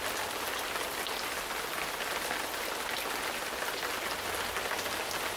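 Steady rain-like hiss, as of rain falling on a surface, with scattered small ticks.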